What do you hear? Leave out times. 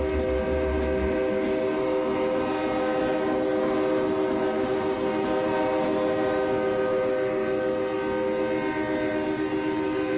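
Truck air horns blowing one steady chord of several notes without a break, loud and unchanging.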